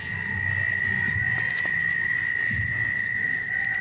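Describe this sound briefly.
Night insects, crickets among them, trilling.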